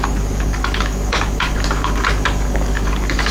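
Computer keyboard being typed on: irregular key clicks, a few per second, over a faint steady hum.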